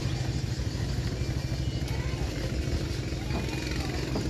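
Small boat's motor running steadily at low speed, with a sharp knock near the end.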